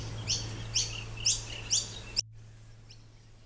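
A bird calling outdoors: a run of about five short, high chirps, evenly spaced about half a second apart, that stops abruptly about two seconds in, over a steady low hum.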